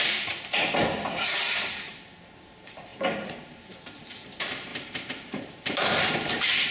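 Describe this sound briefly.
Clear acrylic sheet being slid into a hand-operated sheet metal bending brake and clamped, with metal knocks and clatter from the brake's clamp and leaf.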